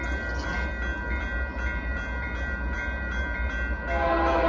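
Grade-crossing warning bell ringing in a rapid, even ding, about three strokes a second. About four seconds in, the approaching Union Pacific locomotive's air horn comes in as a loud, sustained chord over the bell.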